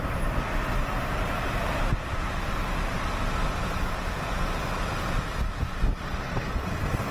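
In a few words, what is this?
road noise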